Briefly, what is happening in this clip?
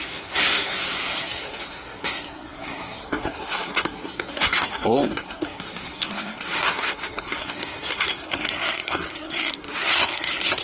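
Scissors snipping and cellophane wrap crinkling and tearing as a cardboard trading-card blaster box is unwrapped and opened, with scattered handling clicks and knocks and stretches of rustling.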